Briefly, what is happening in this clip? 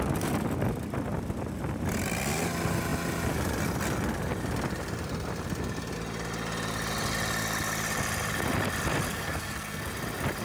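Ford 26 hp diesel lawnmower engine running steadily, heard close to the engine and its exhaust stack.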